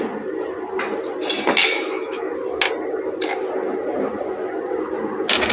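Scattered clicks and knocks of an opened plastic hair dryer housing being handled, the loudest about two seconds in and a quick run of clicks near the end, over a steady faint hum.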